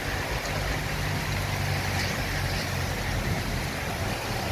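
Heavy rain falling steadily over a street, a continuous even hiss. A low hum sits under it for the first couple of seconds.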